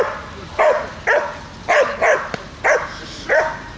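Shepherd dog barking at a protection-training decoy: seven sharp barks, roughly two a second.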